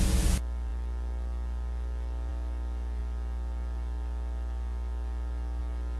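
Blank videotape playback noise: a loud hiss of static that cuts off suddenly under half a second in, leaving a steady electrical mains hum with many overtones.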